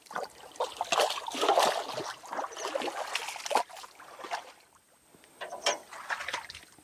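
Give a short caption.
Muddy water splashing and sloshing in irregular bursts as a person wades and heaves at a bogged-down two-wheel hand tractor.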